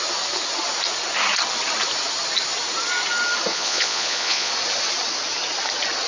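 Outdoor forest ambience: a steady hiss with a thin, high, steady insect drone. A few sharp clicks are scattered through it, the loudest right at the start and about a second in, and one brief high note sounds about two and a half seconds in.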